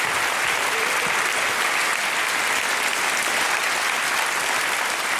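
Studio audience applauding steadily: a dense patter of many hands clapping that eases off slightly near the end.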